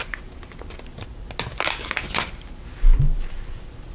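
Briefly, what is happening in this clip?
Foil-lined candy wrapper crinkling and tearing as it is opened, in irregular bursts of crackling with short gaps between.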